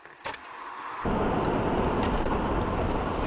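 Steady rumble of a car driving, heard from inside the cabin through a dashboard camera. It starts abruptly about half a second in, after a quieter stretch with a few faint clicks.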